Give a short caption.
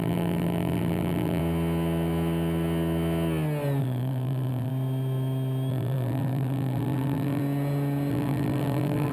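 Scorpion 4020-10 brushless electric motor spinning an 11x10 APC propeller, heard from a camera inside the model Spitfire's cockpit.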